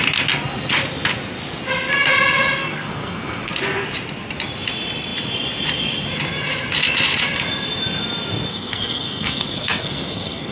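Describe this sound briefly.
Irregular sharp clicks and light metallic clinks of small hardware (washers, nut and bolt) being handled and fitted by hand onto a motorcycle hand-guard mount.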